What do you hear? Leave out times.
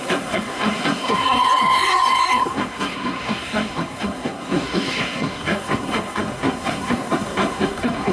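Steam locomotive 8572, an LNER B12 4-6-0, working ahead of the train.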